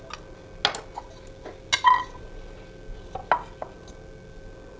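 A few short, sharp clicks and knocks of a knife, soaked stink bean seeds and bowls being handled on a wooden board. The loudest knock, about two seconds in, rings briefly, like a bowl being set down.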